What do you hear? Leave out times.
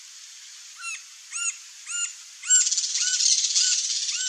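Green-barred woodpecker calling.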